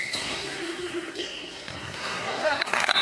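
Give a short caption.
Voices shouting in a large, echoing sports hall, with a handball bouncing on the court floor.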